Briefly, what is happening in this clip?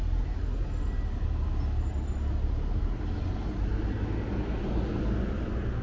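City street ambience.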